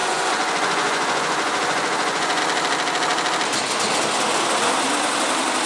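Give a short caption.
Multi-head computerized embroidery machine with sequin attachments stitching at speed: a steady, fast mechanical clatter of the needles and sequin feeders.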